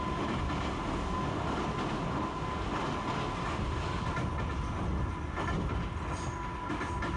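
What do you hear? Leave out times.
JR 205 series electric commuter train running, heard from inside the car: a steady low rumble of wheels on rail with a steady high whine and occasional clicks over the rail joints.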